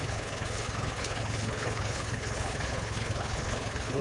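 Tractor diesel engine running steadily under load as it pulls a 20-disc harrow through the soil.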